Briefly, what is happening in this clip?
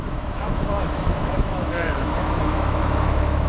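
A Velocity 30 hovercraft's seven-blade, variable-pitch ducted propeller and its engine running at a steady speed: an even hum of engine tones with a fan rush.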